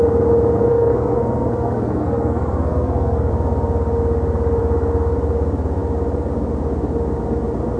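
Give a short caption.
Two DF4B diesel-electric locomotives working hard uphill with a freight train, heard from afar.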